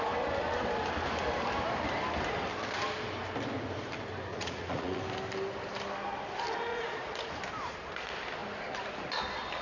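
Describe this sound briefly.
Hockey rink sound of a goal: a sharp crack of the puck off the post.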